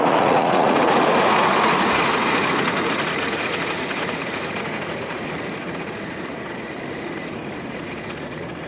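New Bright toy remote-control Corvette Z06 driving off across asphalt, its motor and wheels running. Loudest about half a second in, then fading steadily as the car drives away.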